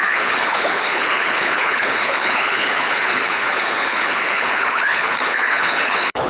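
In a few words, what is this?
nature ambience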